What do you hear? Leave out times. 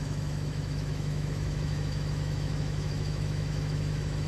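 An engine running steadily close by.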